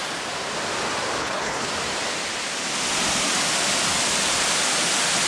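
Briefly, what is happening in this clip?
The Namekawa Great Falls pouring and splashing down a broad rock face at low flow.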